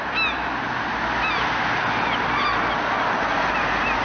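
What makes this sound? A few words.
traffic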